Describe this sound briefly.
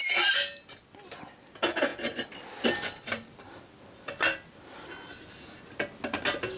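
Thin sheet-steel forge-kit panels clanking and scraping against each other as the back plate is worked into place behind the tabs: irregular metallic clinks.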